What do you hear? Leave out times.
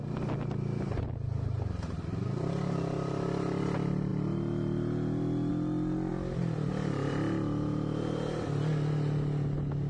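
Onboard sound of a CFMoto GT400's parallel-twin engine under way, the engine note changing pitch as the rider works through the gears.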